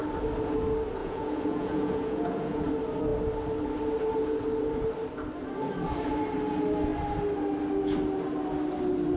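Huss Break Dance fairground ride running: a steady mechanical whine in several pitches over a rough rumble. The pitches sink slightly from about five and a half seconds in.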